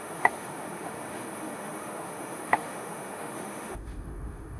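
Crickets trilling steadily in a high, even band, which turns fainter about four seconds in. Two sharp taps of a chef's knife through cherry tomatoes onto a wooden cutting board, one about half a second in and one near three seconds.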